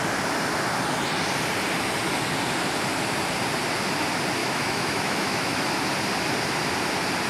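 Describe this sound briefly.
Steady rush of a tall cascading waterfall and the rocky river rapids below it.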